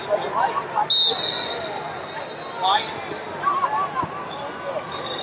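Wrestling arena crowd noise with coaches and spectators shouting. A loud, shrill whistle blast comes about a second in and holds for more than a second, and a fainter whistle sounds near the end.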